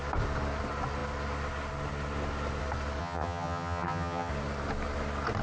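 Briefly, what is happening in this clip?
Plastic door trim panel being pried off by hand and with a plastic pry tool.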